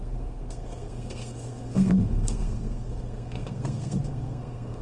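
Trading cards being handled and set down on a tabletop: faint taps and clicks, with one louder knock about two seconds in, over a steady low hum.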